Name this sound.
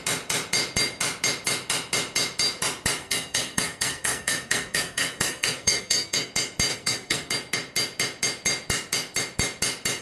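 hammer on anvil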